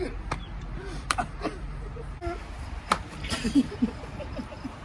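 Tortillas slapped against faces: about four sharp slaps, with short muffled voice sounds from people holding water in their mouths.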